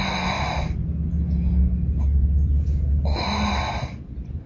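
A person's breathing close to the microphone: two long breaths about three seconds apart, with a low steady hum between them. No shot is fired.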